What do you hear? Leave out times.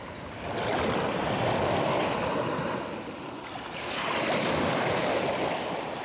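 Sea surf breaking and washing up a pebble beach.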